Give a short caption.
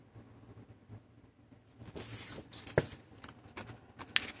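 Glossy magazine pages being handled and turned by hand.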